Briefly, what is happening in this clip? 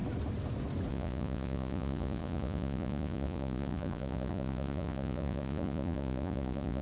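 Water coaster boat being hauled up the lift hill: a steady mechanical rumble from the lift.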